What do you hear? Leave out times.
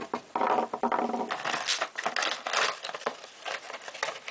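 Small model-kit tires being handled and set down on a wooden table: a few light clicks and taps.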